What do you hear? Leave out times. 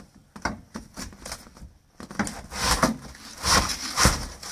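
Snow brush sweeping and scraping snow off a truck's hood and windshield in repeated, irregular strokes, sometimes several in quick succession.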